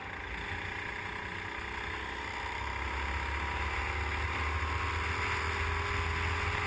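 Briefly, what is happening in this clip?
Go-kart engine running at race pace, heard from on board, its pitch climbing steadily along the straights and falling away several times as the throttle is lifted for corners.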